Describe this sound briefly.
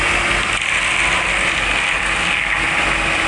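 Excavator and concrete mixer trucks running together: a steady mechanical din of engines and hydraulics.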